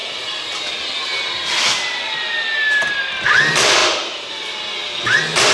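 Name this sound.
nail gun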